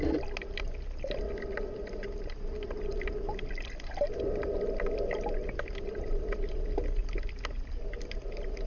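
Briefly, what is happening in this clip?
Underwater sound through an action camera's waterproof housing: muffled water movement and gurgling.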